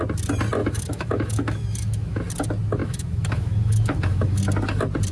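Light metallic clicks and rattles, irregular and many, as a loosened alternator mounting bolt is turned out by hand and the loose alternator shifts in its bracket. A steady low hum runs underneath.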